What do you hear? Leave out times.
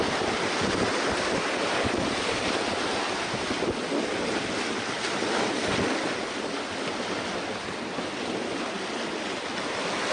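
Small sea waves breaking and washing over jetty rocks, with wind buffeting the microphone.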